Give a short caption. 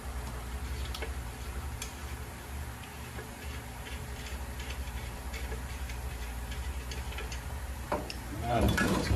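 Scattered metallic clicks and clinks of a wrench working on a steel catalytic converter as its dummy oxygen-sensor plugs are unscrewed.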